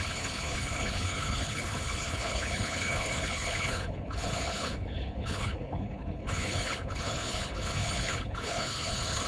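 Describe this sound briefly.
Huina 1594 RC excavator's electric motors and gears whirring in short start-stop bursts as the boom, arm and bucket are worked up and down, about a dozen times.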